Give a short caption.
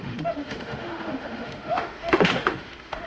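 A woman's wordless, muffled grunts and whimpers, with a few knocks as the wooden chair she is tied to bumps the floor while she hobbles.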